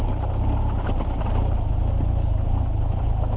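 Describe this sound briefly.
BMW R1200GS flat-twin boxer engine pulling the motorcycle up a rocky gravel track at low speed, with loose stones clattering under the tyres.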